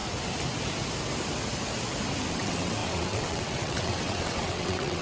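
Steady rush of river water running over rocks and small rapids.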